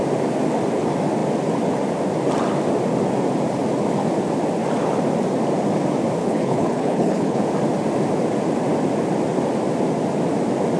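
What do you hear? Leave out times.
River rushing over rocks, a steady unbroken water noise.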